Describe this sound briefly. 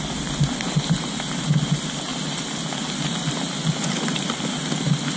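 Breaded crappie fillets deep-frying in hot oil in a steel pan: a steady sizzle with fine crackles, with a few soft low thumps scattered through.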